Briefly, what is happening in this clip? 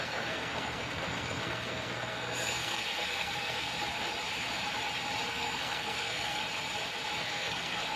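Band sawmill running steadily with a mahogany log on the carriage.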